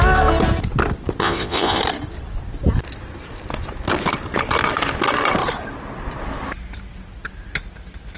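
Stunt scooter clattering on paving: scattered sharp knocks and metallic clinks of the deck, wheels and bars striking the ground, with a quick run of them between about four and five and a half seconds in.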